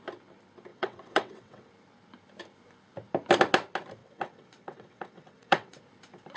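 Scattered light clicks and taps, a few close together about halfway through, from handling a plastic project box while pushing control knobs onto its potentiometer shafts.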